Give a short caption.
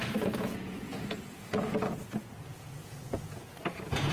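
Scattered clicks, knocks and light rattles of hands working hoses, plastic clips and wiring connectors in a truck engine bay.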